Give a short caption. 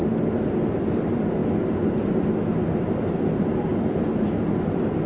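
Steady roar of jet engines and rushing air inside the cabin of an Airbus A320 climbing out after takeoff.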